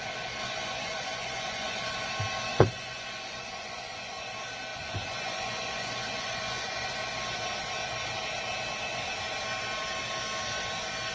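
Heat gun running steadily, a blowing hiss with a motor whine, used to melt and smooth the inside walls of a paraffin wax lantern. There is a sharp knock about two and a half seconds in, and the gun is switched off near the end with a couple of clicks.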